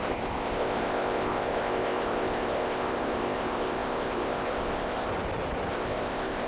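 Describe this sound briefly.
FM receiver static: the Icom ID-5100's loud, steady hiss with the squelch open and no signal.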